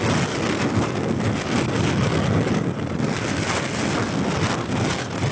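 Wind buffeting the phone's microphone on a moving motorcycle, a loud, rough rushing noise that flutters constantly, with road and traffic noise mixed in.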